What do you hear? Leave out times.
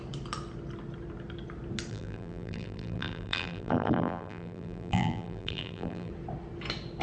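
A glass of rosé wine being poured over ice: scattered clinks of glass and ice and the handling of the bottle, with liquid pouring into a stemmed wine glass. A faint steady hum runs underneath.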